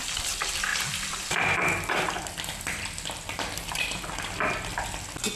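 Stone pestle grinding and crushing chilies, shallots and garlic against a stone mortar (Indonesian ulekan and cobek) to make sambal, with repeated irregular scraping and crushing strokes.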